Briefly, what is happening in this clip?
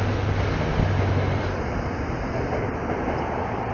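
SEPTA Regional Rail electric multiple-unit train passing close by.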